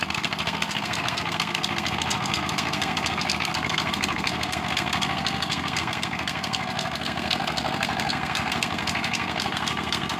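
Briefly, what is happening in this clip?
Single-cylinder diesel engine running steadily under load, driving a tubewell water pump by a flat belt, with its rapid even firing beat.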